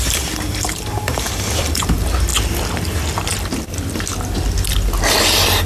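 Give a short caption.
Two people eating rice and curry with their hands from steel plates: quiet chewing and the soft squish and scrape of fingers mixing rice.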